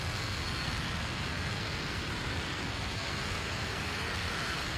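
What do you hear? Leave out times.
Aerojet Rocketdyne RS-25 liquid-hydrogen/liquid-oxygen rocket engine firing steadily at full run, mid-burn in a ground hot-fire test: a loud, unbroken rushing noise.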